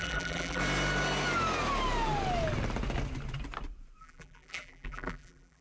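Electric deck sander's motor running steadily with a high whine, then switched off about one and a half seconds in, the whine falling in pitch as the machine spins down and fades within about a second and a half. A few short knocks follow.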